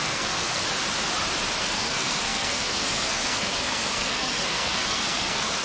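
Steady rush of a waterfall spilling over rock ledges into a pool, an even wash of water noise with no break.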